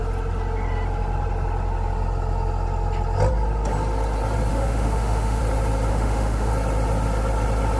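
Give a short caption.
Kubota DC-105X combine harvester's diesel engine running steadily.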